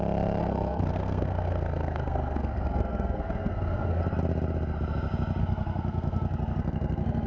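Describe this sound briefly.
Yamaha FZ-07's 689 cc parallel-twin engine running through a Ransoto aftermarket slip-on exhaust, heard right beside the carbon muffler while the bike is ridden. The engine note holds steady for long stretches, with a few short breaks at gear changes.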